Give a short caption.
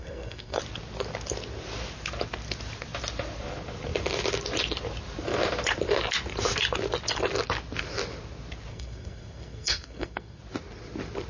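Close-miked biting and chewing: crisp, crunchy bites and chewing of someone eating, with many small sharp clicks between them and louder bursts of crunching now and then.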